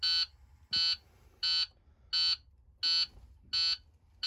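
Dashboard warning buzzer of a 2009 IC CE300 school bus beeping with the key on and the engine not yet started. It gives seven short, high-pitched beeps, evenly spaced at a bit under one and a half a second.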